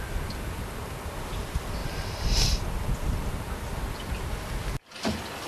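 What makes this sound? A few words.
background rumble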